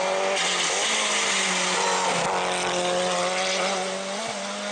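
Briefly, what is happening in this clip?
Race car engine running at high revs as a hill-climb car drives up the course, pitch rising and falling with throttle and gear changes.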